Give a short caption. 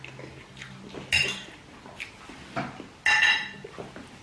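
Cutlery clinking and scraping on plates and bowls during a meal: scattered small taps.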